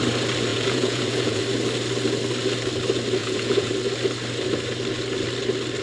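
Food processor running steadily, its blade churning oat flour into thick date paste that is not yet fully mixed into a dough.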